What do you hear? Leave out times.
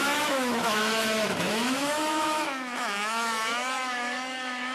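Two drag-racing cars launching from a standing start, tyres squealing and engines revving hard.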